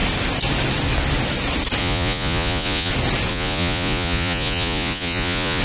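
Kitchen knife cutting a red bell pepper held in the hand: a string of crisp, short snips at uneven intervals, roughly one every half second, as the blade cuts through the pepper's skin.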